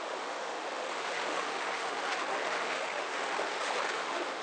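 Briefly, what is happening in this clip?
Shallow, fast river running over a stony riffle.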